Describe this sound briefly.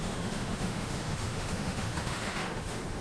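A rebuilt Merchant Navy class three-cylinder steam locomotive working a train, its exhaust and running noise growing steadily louder as it approaches.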